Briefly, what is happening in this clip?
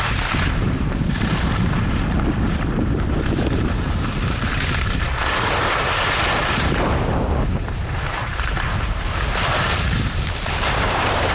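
Wind buffeting the microphone during a fast downhill ski run, a steady low rumble. Over it.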